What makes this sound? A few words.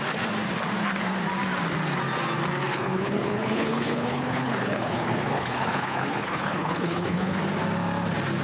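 race car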